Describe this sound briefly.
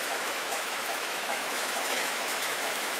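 Steady rain: an even hiss with faint, scattered drop ticks through it.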